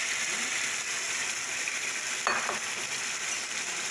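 Marinated chicken necks and wings sizzling in hot oil in a non-stick pan over a high gas flame, just after being tipped in. One sharp click about two and a half seconds in.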